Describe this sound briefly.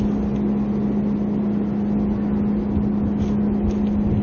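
Steady low engine hum, one unchanging tone, with a few faint ticks over it.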